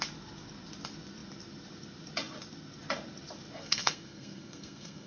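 A metal spatula and fork clicking and scraping against a frying pan while turning food: about six light, scattered clicks in the first four seconds, two of them close together near the end, over a low steady background hiss.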